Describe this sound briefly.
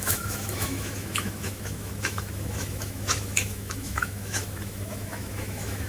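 Close-up eating sounds: a person chewing and biting pieces of dosa dipped in chutney, with irregular wet clicks and crisp crunches. A steady low hum runs underneath.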